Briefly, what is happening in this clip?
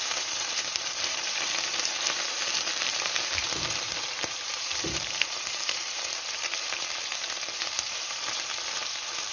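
Meatballs and a slice of bread frying in hot oil in a nonstick pan, sizzling steadily. There are a few light knocks, about three, as a wooden utensil moves the food in the pan.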